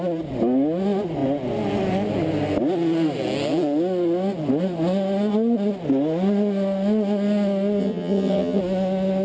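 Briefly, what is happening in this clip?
1992 Honda CR125's single-cylinder two-stroke engine racing on a motocross track. It revs up and falls off again and again as the throttle opens and shuts and the gears change, with deeper drops to low revs a few times.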